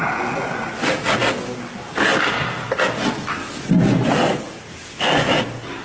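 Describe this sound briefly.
Metal clanks and knocks from the aluminium gate of a sheep handling crate being moved and latched into its catch positions.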